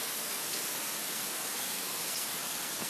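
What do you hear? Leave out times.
Steady rushing of river water, an even hiss that neither rises nor falls. A few faint, short, high ticks sound over it.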